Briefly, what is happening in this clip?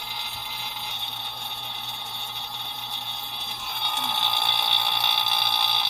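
Electric refrigeration vacuum pump running steadily with a high whine while it pulls a vacuum on a mini-split's refrigerant lines to draw out air and moisture.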